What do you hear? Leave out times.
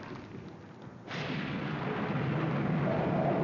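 Recorded thunderstorm.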